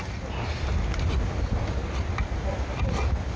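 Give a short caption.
Tool scraping and clinking inside a 2010 Mitsubishi Pajero diesel intake manifold, digging out thick caked soot from the EGR mixed with oil vapour; irregular scrapes and knocks.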